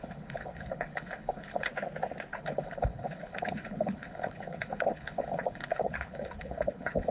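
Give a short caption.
Underwater ambience from a submerged camera: a dense, irregular crackle of small clicks and ticks over a steady background noise.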